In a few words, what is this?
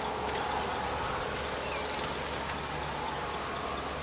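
insects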